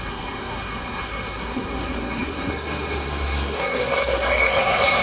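On-car wheel balancer spinning a car's front wheel and tyre up to high speed: a rising whine over a low hum, getting louder as the wheel speeds up. It is the high-speed test spin that showed up a factory defect in a new Yokohama BlueEarth tyre, an uneven tread that shook the steering wheel at 90–110 km/h.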